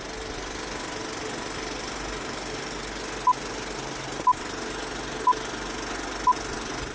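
A steady, rumbling, machine-like noise with a faint hum. From about three seconds in, four short beeps of the same high pitch sound exactly one second apart, over the noise.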